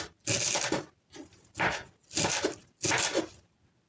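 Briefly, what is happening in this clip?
Food preparation.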